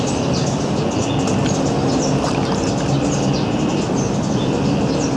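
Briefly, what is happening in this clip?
Small birds chirping in many short, quick calls, over a steady low hum.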